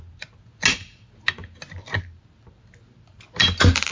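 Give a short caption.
Clicks and knocks of an FX Maverick PCP air rifle's action and metal chassis being handled and seated together.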